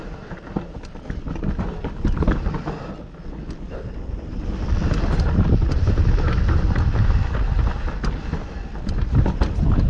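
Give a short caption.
Mountain bike running fast down a rough trail: tyres rolling over gravel and rock while the bike rattles over bumps, with wind rumbling on the microphone. The noise rises and falls with the speed and roughness of the ground.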